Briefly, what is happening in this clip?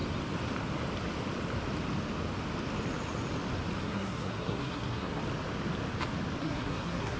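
Steady rushing of a fast river in spate, running high and turbid right past the bank.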